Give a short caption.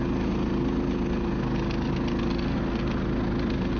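Yerf Dog 3203 go-kart's engine running under throttle, heard on board.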